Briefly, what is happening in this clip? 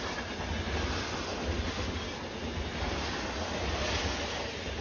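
Train passing close by.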